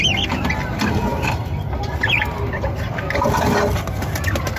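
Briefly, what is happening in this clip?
Budgerigars chirping in short, scattered calls over a steady low rumble.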